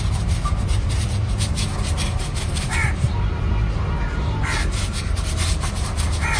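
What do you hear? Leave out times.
Stiff paintbrush scrubbing paint onto a rough cast-cement planter: a continuous scratchy rubbing of bristles on cement, stroke after stroke.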